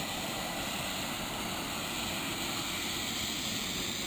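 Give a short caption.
Aircraft engines running at an airfield.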